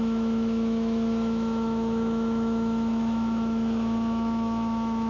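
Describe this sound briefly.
Steady, loud drone of pressure-washing equipment at work: two 16-inch vacuum recovery surface cleaners washing wet concrete while the Delux Tornado 4800 vacuum recovery system sucks up the wash water. A constant low hum with higher tones above it, some of them fading in and out, runs over a hiss of spraying water and suction.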